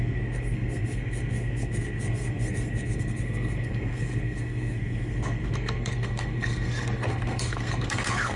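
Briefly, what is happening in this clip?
Coloured pencil scratching on paper in quick back-and-forth shading strokes, faint, over a steady low hum.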